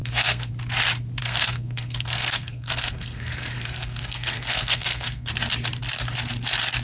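Layers of a homemade flat-sided 7x7 Rubik's cube being turned rapidly one after another, a quick run of short plastic scraping and clicking sounds as the pieces slide past each other. A steady low hum runs underneath.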